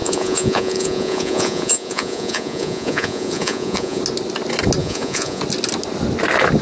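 Metal hand tools, a socket wrench on an extension, clicking and clinking irregularly while the starter's bottom mounting bolt is worked loose from underneath the car, over a faint steady hum.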